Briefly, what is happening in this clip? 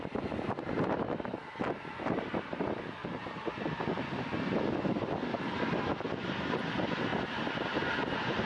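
Boeing 747-400's four GE CF6-80C2 turbofan engines spooling up to takeoff thrust during the takeoff roll on a wet runway.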